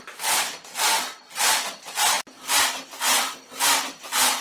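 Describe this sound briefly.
Domestic flatbed knitting machine.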